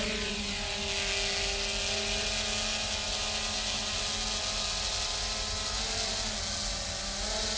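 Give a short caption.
Camera quadcopter's electric motors and propellers running in flight, a steady buzzing whine of several tones that waver up and down in pitch as it hovers and manoeuvres.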